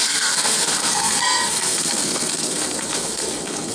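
Beef fat and grease from an unseasoned 80/20 ground-beef patty sizzling in a dry frying pan, with no oil added; the sizzle slowly fades. A single light click comes about one and a half seconds in.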